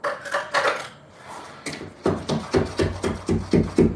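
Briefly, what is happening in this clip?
Carpet being cut in along the wall with a blade.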